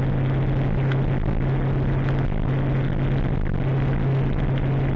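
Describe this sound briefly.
2016 Kawasaki ZX-10R's inline-four engine running at steady cruising revs, a loud constant drone with an even rush of wind and road noise over it.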